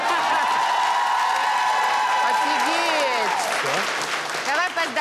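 A person's long, high-pitched squeal, held steady for about three and a half seconds and dropping away at the end, over clapping; short excited voices follow.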